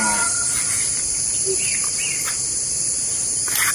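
Steady high-pitched insect chorus over a rural field, with a few faint bird chirps about two seconds in and a single sharp click near the end.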